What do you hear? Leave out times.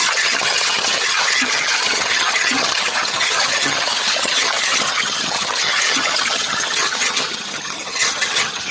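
Rice being washed by hand in water: water sloshing and pouring.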